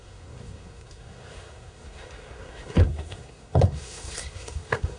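Cardboard pager box being handled and its lid opened: a few sharp taps and clicks of card against card and fingers. The first comes about three seconds in, after a faint, near-quiet stretch.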